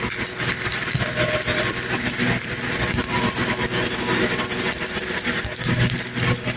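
Oil sizzling and crackling with many small irregular pops around an uttapam frying on a flat pan.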